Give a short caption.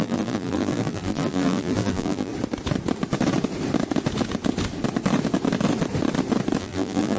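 Aerial fireworks going off in a rapid, continuous barrage of bursts and crackling, so dense that the reports run together.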